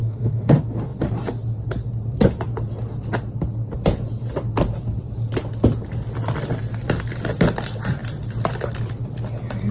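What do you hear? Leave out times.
Scissors cutting open a cardboard shipping box: an irregular run of sharp snips and clicks, with stretches of cardboard and tape tearing and crinkling, over a steady low hum.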